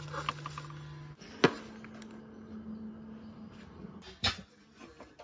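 Refrigerator door pushed shut with one sharp knock about one and a half seconds in, just after a steady low hum stops. A second, softer knock follows a few seconds later.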